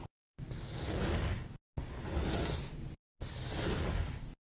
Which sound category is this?
Sound effects > Objects / House appliances